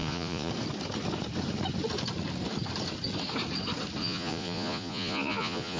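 Steady engine and road noise of a moving open-sided passenger vehicle, with a short gliding whine about five seconds in.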